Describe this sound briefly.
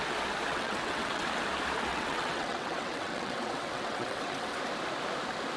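Steady, faint rushing background noise with no distinct events.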